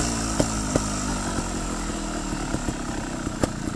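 Scorpa trials motorcycle engine running at a low idle, its pitch drifting slightly down as it gradually gets quieter, with scattered sharp clicks over it.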